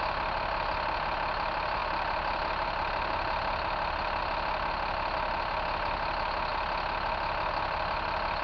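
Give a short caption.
2012 International MaxxForce DT inline-six diesel engine idling steadily, with one brief click late on.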